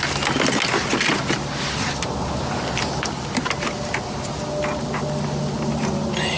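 Tracking collars being handled and fitted into a plastic tackle box: scattered small clicks, knocks and rattles of plastic and collar hardware, over a low steady hum.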